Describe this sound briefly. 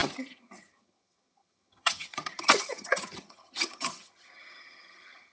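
Cardboard toilet-paper tube being batted by a cat's paw, knocking and scraping on a wood floor in bursts of rapid clatter.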